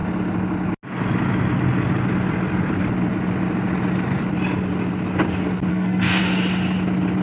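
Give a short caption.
Heavy diesel truck engine idling steadily.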